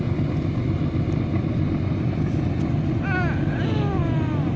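Diesel engine of a river tug pushing a sand barge, heard across the water as a steady low drone. About three seconds in, a few high calls from an animal, each falling in pitch, cut across it.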